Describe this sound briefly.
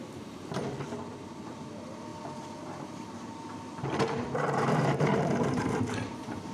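Mahindra SX90 backhoe loader's diesel engine running steadily while its bucket breaks up and scrapes through a concrete slab and brick rubble.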